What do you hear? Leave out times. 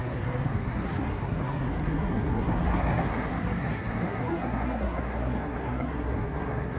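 Steady rumble of road traffic, with indistinct voices mixed in.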